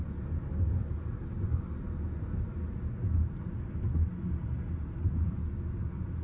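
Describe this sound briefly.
Steady low road and engine rumble of a car driving at highway speed, heard from inside the cabin.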